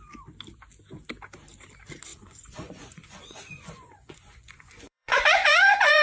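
A kitten suckling from a feeding bottle, with faint clicks and a faint mew. About five seconds in, a white cat gives a quick run of loud meows.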